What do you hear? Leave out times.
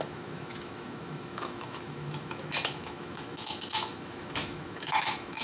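Close-up eating of cooked crab legs.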